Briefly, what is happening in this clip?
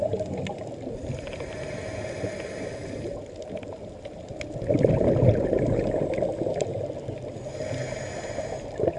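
Scuba regulator breathing heard underwater: a hissing inhalation through the regulator.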